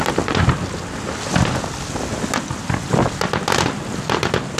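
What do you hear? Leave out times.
Fireworks display: aerial shells bursting in many sharp bangs at irregular intervals, some close together.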